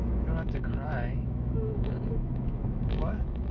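Steady low rumble of a car driving, heard from inside the cabin, with a woman's tearful, wavering voice breaking in briefly about half a second in and again near the end.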